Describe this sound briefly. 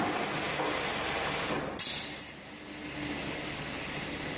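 Pneumatic cylinders on a chocolate molding line being cycled by a hand-operated air valve.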